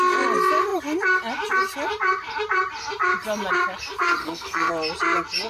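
A miniature donkey braying: one long held note, then a run of short rhythmic honking hee-haw cycles about two a second.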